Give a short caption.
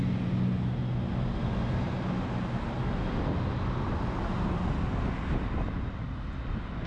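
City street traffic: a steady rumble of cars passing.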